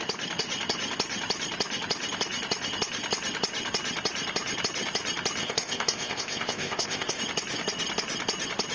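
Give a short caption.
Fairbanks Morse 2 HP Type T throttling-governed stationary engine running under load, driving its direct-connected 32-volt generator, with an even, regular firing beat.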